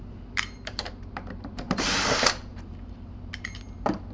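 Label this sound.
power drill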